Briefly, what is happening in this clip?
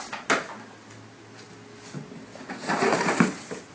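An African grey parrot and a kitten tussling on a sofa: a few sharp clicks and knocks.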